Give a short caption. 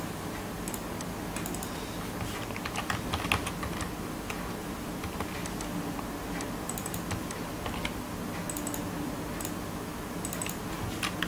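Computer keyboard typing: keys clicking in short, uneven bursts, with a low steady hum underneath.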